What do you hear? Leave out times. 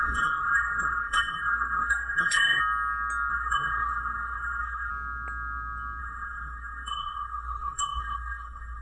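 Aluminium-tube wind chime ringing: the striker knocks the tubes at scattered moments, sounding a few high notes together that ring on and slowly fade.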